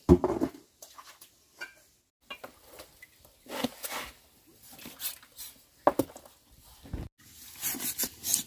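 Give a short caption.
Water splashing as it is poured from a plastic basin onto concrete.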